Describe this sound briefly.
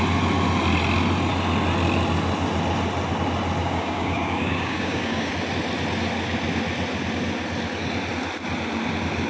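Tractor diesel engines (a Sonalika DI 50 RX and a TAFE 5450 DI) running steadily under load while working a wet paddy field, a constant low engine drone.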